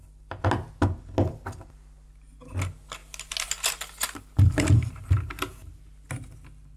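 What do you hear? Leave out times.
LEGO Technic plastic parts clicking and knocking as pins and beams are handled and pressed onto a model car chassis: irregular sharp clicks and taps in clusters.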